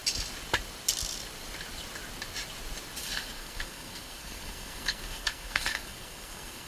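Handling noise from gear being moved about: a string of small clicks, scrapes and light clinks, scattered irregularly, over a low rumble of the camera moving.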